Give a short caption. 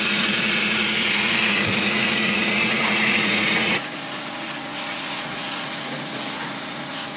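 Vacuum cleaner motor running with a steady hum.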